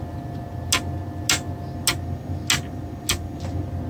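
Small slide switch on a Terasic DE2-115 FPGA board being flicked back and forth by finger: a series of about six sharp clicks, half a second to a second apart.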